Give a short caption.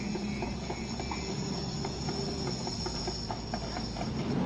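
JCB wheel loader working its bucket in mud: the engine runs low and steady under scattered clanks and knocks.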